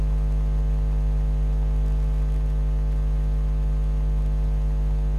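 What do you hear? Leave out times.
Steady electrical mains hum, a low constant buzz with a ladder of overtones, underlying the recording; no other sound stands out.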